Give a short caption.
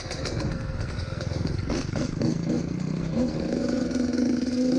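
Dirt bike engines running and revving, with several rising sweeps in pitch as the throttle opens.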